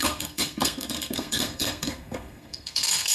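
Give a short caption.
A wooden fence being shifted on an MDF router table and fastened with a star knob and a metal clamp: irregular knocks, clicks and scrapes of wood and metal hardware.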